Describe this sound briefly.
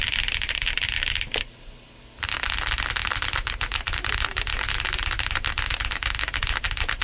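Fast typing on a Cidoo V65, an aluminium gasket-mount 65% mechanical keyboard fitted with Quark Matte linear switches and Cherry-profile PBT dye-sub keycaps: a dense clatter of key presses. It comes in four runs.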